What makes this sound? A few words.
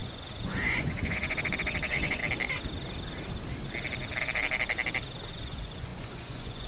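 frogs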